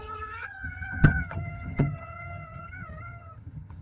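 A child's high voice holding long, steady sung notes, the pitch bending near the end. A sharp click about a second in, from the camper van's door latch as the door is opened, and a lighter click a second later.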